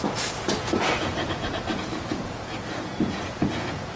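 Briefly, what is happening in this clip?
Rubber eraser rubbing back and forth on textured plastic car trim, scrubbing off dried wax.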